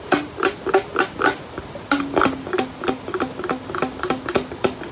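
Rubber bands stretched on a plastic geoboard, plucked by finger in a quick faint series of short low twangs, about three a second. The bands' different lengths give different pitches, the longer one lower; from about two seconds in the notes ring slightly longer and lower.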